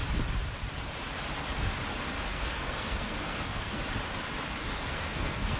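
Wind buffeting the microphone, a low uneven rumble over a steady, even hiss.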